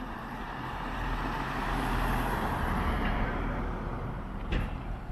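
A road vehicle passing by. Its engine and tyre noise swells to a peak about two seconds in, then fades away, with a sharp click near the end.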